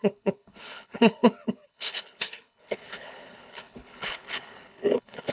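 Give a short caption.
Perforated vinyl decal sheet being handled: crinkling and rustling with many small clicks.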